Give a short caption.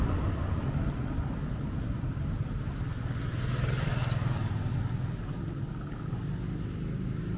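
Street traffic: motor vehicles passing one after another with their engines running.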